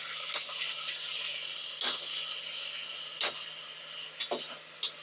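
Onions and ginger-garlic paste sizzling in hot mustard oil in a pressure cooker, with a steady hiss. A metal spatula stirring them knocks and scrapes against the pot now and then, several times in quick succession near the end.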